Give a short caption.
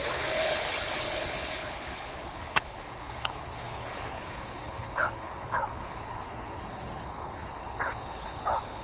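Electric ducted-fan motor of an Arrows Hobby BAe Hawk RC model jet running.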